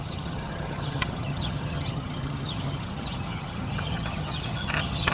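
Small birds chirping in short high notes over a steady low rumble, with a sharp click about a second in and a few more clicks near the end.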